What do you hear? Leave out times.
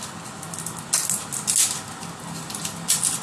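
Small kitchen knife scraping and picking at a garlic clove as its papery skin is peeled off by hand: faint, scattered light clicks and scrapes over a low steady hum.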